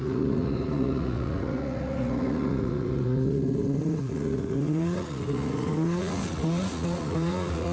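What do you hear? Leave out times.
Arctic Cat Alpha One snowmobile's two-stroke engine revving under load through deep powder, its pitch rising and falling again and again as the throttle is worked.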